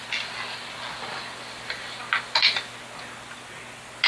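A few short, light clicks and taps of toy lightsaber hilt parts being handled and fitted together: a pair about two and a half seconds in and another pair near the end, with quiet room tone between.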